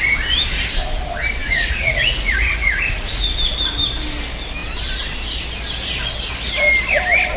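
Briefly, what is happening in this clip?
Recorded birdsong ambience: many birds chirping, with short rising and falling notes overlapping over a steady hiss.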